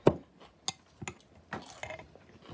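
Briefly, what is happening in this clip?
Metal spoon clinking and scraping against a glass jar while scooping out red caviar, in a string of separate sharp taps and clicks.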